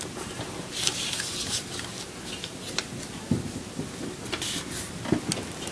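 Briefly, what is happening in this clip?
A sheet of paper being folded and creased by hand: faint rustles and scrapes as its corners are folded in and pressed flat, with a few small ticks.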